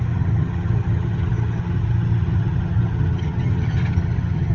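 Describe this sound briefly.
Diesel engine of heavy earthmoving equipment running steadily with a low, even drone, dipping briefly a few times.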